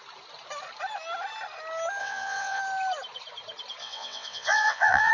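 A rooster crowing twice, each crow a long call ending on a held note, the second louder and starting near the end.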